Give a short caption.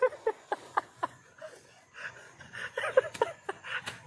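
Short wordless vocal sounds, a few brief chuckles and grunts, over scattered wet clicks and squelches from hands working in paddy mud at an eel hole.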